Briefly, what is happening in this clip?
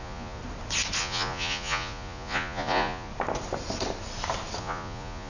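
Glossy magazine pages being turned and smoothed by hand.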